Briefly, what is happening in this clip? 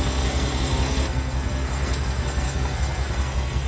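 Heavy diesel engine running steadily at low revs, a deep pulsing throb.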